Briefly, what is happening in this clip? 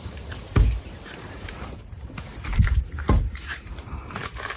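Slow footsteps in sandals and a wooden walking stick knocking on stone steps. A few scattered knocks over a faint background hiss.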